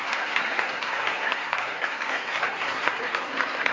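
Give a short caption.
Audience applauding, breaking out suddenly a moment in and going on steadily as dense, even clapping.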